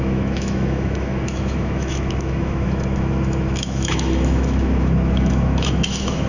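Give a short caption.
Light scattered clicks and scrapes of hand work in a plastic electrical back box.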